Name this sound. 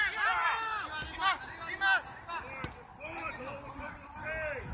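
soccer players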